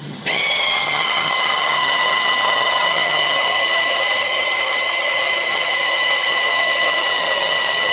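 Handheld power drill boring out the original rivet holes in heavy-gauge steel, running continuously at steady speed for about eight seconds. It makes a steady high whine over hiss, starts suddenly about half a second in, and begins to wind down at the very end.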